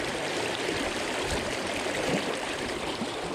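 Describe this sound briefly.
River current rushing and splashing around wading legs close to the microphone.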